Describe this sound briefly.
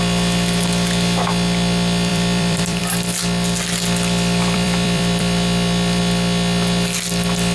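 Steady electrical mains hum. A few brief, faint rustles and clicks come from the plastic-wrapped new chainsaw being turned over in the hands.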